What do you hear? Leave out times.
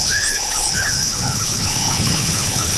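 Savanna ambience: birds calling again and again in short chirps and repeated notes over a steady high whine.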